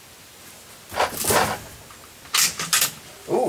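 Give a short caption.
Mosin-Nagant bolt-action rifle being handled and its bolt worked: a scatter of sharp metallic clicks and clacks.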